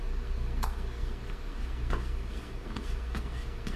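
Several faint, scattered computer clicks from mouse and keys over a low steady hum.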